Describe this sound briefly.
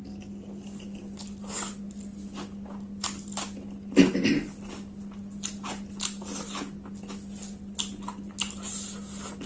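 Close-miked eating by hand: wet chewing, biting and smacking of curry-soaked rice and chicken, with scattered small clicks and squelches from fingers in the food. A steady low hum runs underneath.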